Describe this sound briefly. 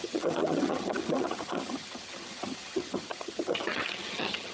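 Playing cards being riffled down one after another, heard as slowed-down sound.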